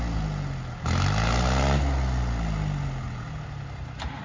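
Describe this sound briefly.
Farm tractor diesel engines, a John Deere 5050D and a New Holland 3630, running hard under load while chained together in a tractor tug of war.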